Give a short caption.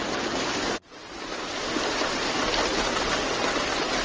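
Steady rain, a continuous even hiss of falling water.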